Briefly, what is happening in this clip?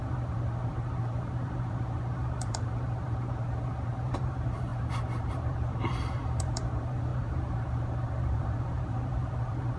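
A steady low hum over background noise, with a few faint scattered clicks.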